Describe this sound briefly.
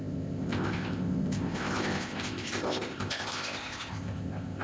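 Excavator's diesel engine running steadily while its hydraulic shear attachment crushes and crams cut-up metal roo bars into a skip bin, with several bursts of metal crunching and clanking.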